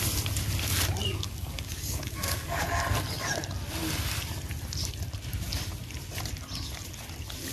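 Several puppies eating soft food from a plate and bowl: a busy, irregular run of smacking, lapping and chewing clicks.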